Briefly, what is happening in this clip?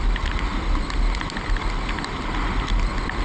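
Skis sliding over snow, with wind rushing over a helmet-mounted GoPro Hero2 camera.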